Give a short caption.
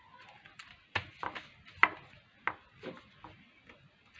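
Scattered light clicks and knocks of wooden ice-cream sticks being handled on a tabletop.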